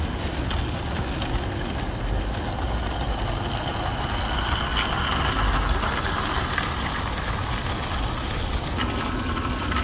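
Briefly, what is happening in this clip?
A 16mm-scale model tractor locomotive running along garden railway track with its wagons, giving a steady small mechanical running sound.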